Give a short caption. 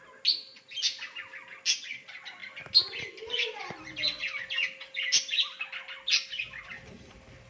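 A colony of budgerigars chirping and chattering without pause, many short high chirps overlapping.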